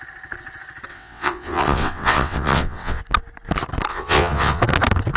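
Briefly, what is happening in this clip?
Dirt bike engine running quietly at low throttle.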